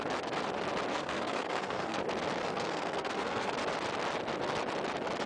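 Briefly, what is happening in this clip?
Steady rush of wind and road noise from a moving vehicle, recorded on board, with no distinct engine note.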